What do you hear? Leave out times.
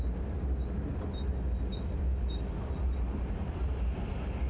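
Electric train running with a steady low rumble.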